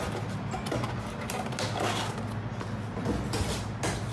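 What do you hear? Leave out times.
Cardboard packaging and a kraft-paper envelope being handled on a desk: scattered taps and knocks.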